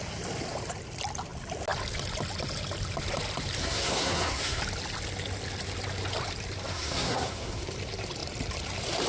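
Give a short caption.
Pumped water pouring and trickling down a small aluminium sluice box over its mats as gravel and sand are scooped into its head.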